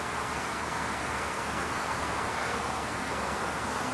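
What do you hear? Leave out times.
Steady rushing noise from a North Borneo Railway steam train standing at a station platform, with no distinct knocks or whistles.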